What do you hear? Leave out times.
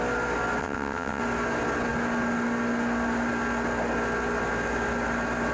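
Running sound of a Seibu 10000 series electric train heard from inside the passenger cabin, travelling at a steady pace. A continuous rumble from the running gear carries a steady low hum with a higher whine above it.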